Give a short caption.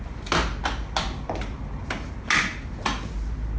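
Bugaboo Cameleon3 stroller seat being turned round and clicked back onto its frame: a few soft knocks.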